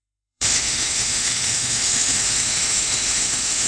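Salmon fillets frying in olive oil in a pan, a steady sizzle. The sound drops out completely for about half a second shortly after the start, then the sizzle resumes.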